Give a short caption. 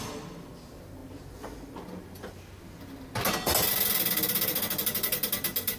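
Hand-wound tower clock mechanism being worked: a single sharp click.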